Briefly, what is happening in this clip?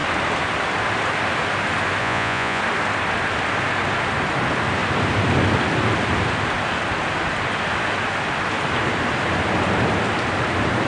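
Heavy thunderstorm rain pouring steadily, with a few low rumbles now and then.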